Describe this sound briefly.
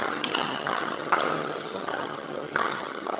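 A table tennis rally: the ball clicking sharply off bats and table in an irregular back-and-forth, with voices in the hall.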